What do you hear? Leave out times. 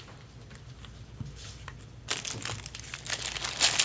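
Plastic card packaging crinkling and rustling as it is handled.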